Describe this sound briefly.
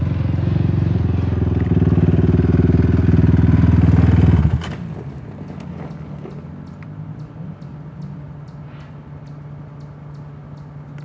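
ATV engine running hard close by, growing louder.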